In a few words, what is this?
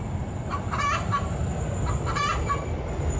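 chicken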